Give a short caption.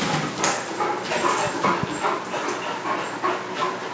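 A Great Dane and a boxer puppy play-fighting: scuffling, paws clicking on the floor and dog noises.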